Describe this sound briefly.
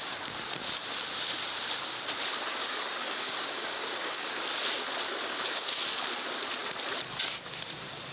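Steady rushing of a nearby stream.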